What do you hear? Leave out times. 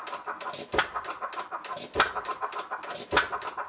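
Galloway 1/3-scale model of a 5 hp water-cooled hit-and-miss engine running.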